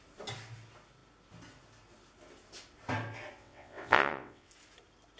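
A kitchen knife cutting through a log of dough on a wooden tabletop: a handful of scattered knocks of the blade and handle on the wood, the loudest about four seconds in.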